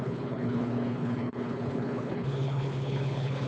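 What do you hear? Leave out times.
TIG welding arc on carbon steel, run from a Lincoln TIG 175.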